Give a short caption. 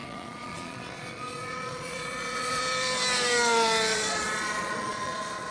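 Nitro-fuelled O.S. 46 LA two-stroke glow engine of a radio-controlled model airplane in flight, making a pass.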